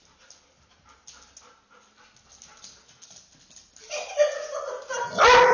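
Airedale terriers at play: near silence at first, then about four seconds in a dog starts vocalising in a drawn-out whine, ending in one loud bark near the end.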